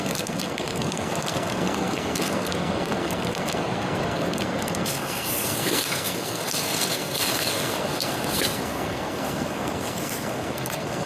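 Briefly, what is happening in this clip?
A steady rushing noise of surf and wind.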